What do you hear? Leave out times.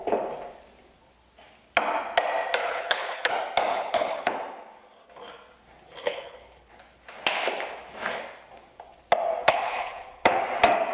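Mallet striking a chisel into wood, chopping out the waste of a bridle joint's open mortise.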